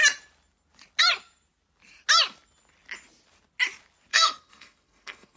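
Small dog barking repeatedly in short, high-pitched yaps, roughly one a second.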